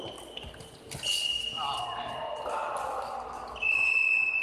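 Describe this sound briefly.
Indoor floorball play in a large, echoing gym: scattered sharp clacks of sticks and the plastic ball, with players shouting.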